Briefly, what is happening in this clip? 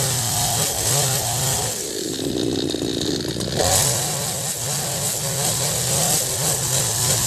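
Petrol chainsaw at high revs ripping lengthwise through a squared timber to cut boards.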